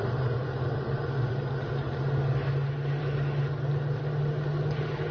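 Jet engine running: a steady, loud rumbling roar with a low hum underneath.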